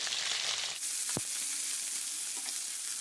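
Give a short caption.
Small whole fish frying in hot oil in a wok: a steady sizzle, with the scrapes and clicks of a spatula stirring and turning them.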